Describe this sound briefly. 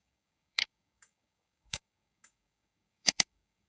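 Computer mouse clicks.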